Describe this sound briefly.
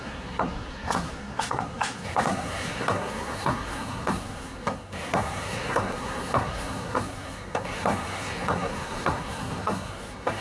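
A regular series of sharp knocks over a steady low hum.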